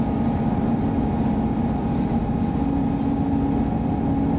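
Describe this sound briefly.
A Class 158 diesel multiple unit running under power, its underfloor diesel engine drone and rail rumble heard from inside the carriage.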